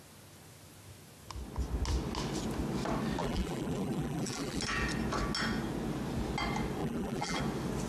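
Glass jars and pots of paint pigment clinking and knocking against each other and a plastic tub as they are handled: irregular sharp clicks, roughly one a second, over a steady room hum that starts about a second in.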